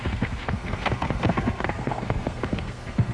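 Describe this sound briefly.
Hoofbeats of a horse moving at speed, a dense irregular run of sharp hoof strikes, over the steady low hum and hiss of an old film soundtrack.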